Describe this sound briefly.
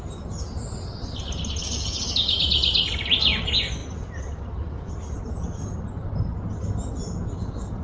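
Wild birds calling outdoors.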